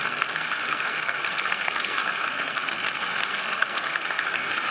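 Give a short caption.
Audience applauding steadily: a dense, even clapping from a full hall.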